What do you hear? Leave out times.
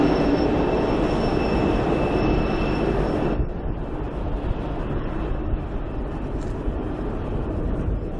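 Coal train's hopper cars rolling past on the rails: a steady rumble and clatter of wheels.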